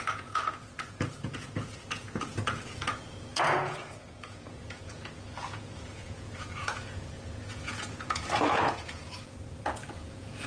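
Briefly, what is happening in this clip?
Hand assembly of a black Kydex holster: a screwdriver turning the belt-clip screws, with scattered clicks and knocks of the hard plastic shell and metal hardware and a few louder scrapes.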